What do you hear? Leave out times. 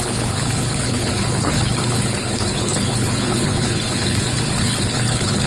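Battered pork belly deep frying in hot oil in a pan, a steady sizzle over a low hum.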